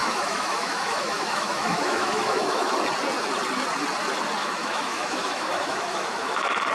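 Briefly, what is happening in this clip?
Woodpecker drumming on a branch.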